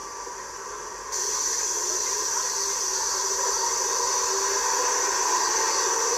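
Steady high-pitched hissing noise that cuts in abruptly about one and a half seconds in, over a fainter wavering murmur.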